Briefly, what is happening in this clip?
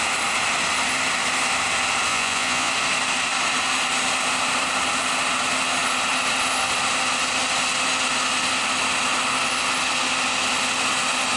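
Claas Lexion 670 combine harvester threshing rapeseed.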